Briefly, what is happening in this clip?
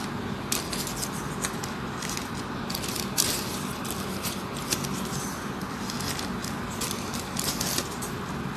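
Soft rustling and scattered light clicks of folded paper origami units being handled and pressed together on a ring, over a steady faint background hiss.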